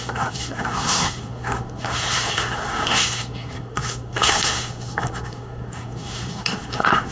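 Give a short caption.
Crayon rubbing and scratching on paper in quick, irregular strokes.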